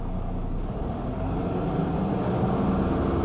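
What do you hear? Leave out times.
Güleryüz Cobra GD 272 city bus's diesel engine idling steadily.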